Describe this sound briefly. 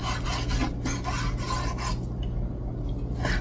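Chef's knife slicing raw chicken breast into strips on a wooden cutting board: faint scattered knocks of the blade meeting the board, with soft scraping as the knife draws through the meat. A low steady hum runs underneath.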